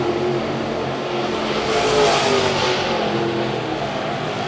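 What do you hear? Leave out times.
Several dirt late model race cars with 604 crate V8 engines running at speed around a dirt oval, their overlapping engine notes rising and falling as they go round.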